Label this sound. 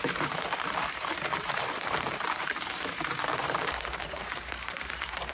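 rain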